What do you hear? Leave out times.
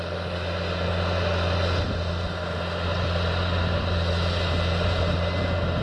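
Fendt 936 Vario tractor's six-cylinder diesel engine working under load as it pulls a 9-furrow Lemken plough through the soil.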